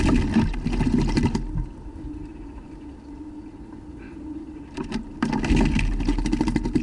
Aachen, Germany - blackbird bath
a blackbird enjoying his bath
March 2017